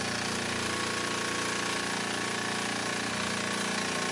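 Electric scroll saw running at a steady speed, its reciprocating blade cutting through pallet wood.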